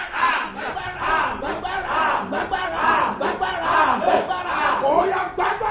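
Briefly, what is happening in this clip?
A man praying aloud in Yoruba, loud and impassioned, without a pause.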